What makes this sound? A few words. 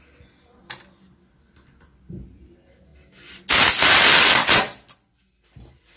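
power tool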